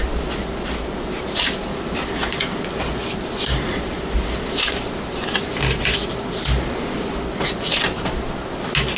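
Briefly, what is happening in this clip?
Tarot cards being dealt one at a time onto a wooden table, about a dozen light snaps and taps at irregular intervals over a faint steady hum.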